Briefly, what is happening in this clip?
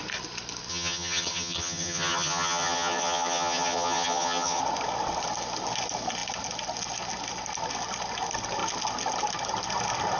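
Underwater ambience.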